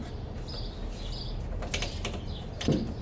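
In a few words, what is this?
cordless screwdriver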